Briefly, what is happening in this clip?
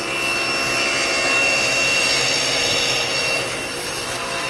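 SawStop table saw running with its dust collection on, the blade cutting through a maple and walnut end-grain plank on a crosscut sled.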